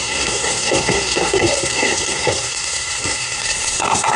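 Sirloin steaks searing in a very hot pan of olive oil: a steady sizzle that swells briefly about three and a half seconds in.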